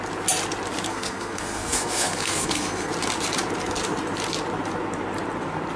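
Whippet puppies eating dry kibble from a stainless steel feeding pan, with irregular small clicks and crunches as the kibble is chewed and shifts on the metal.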